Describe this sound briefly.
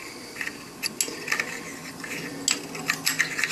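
Knurled brass cap being screwed by hand onto a brass whistle body.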